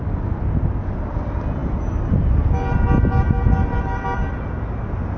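A vehicle horn sounds once, a steady tone held for about a second and a half near the middle, over the low rumble of street traffic.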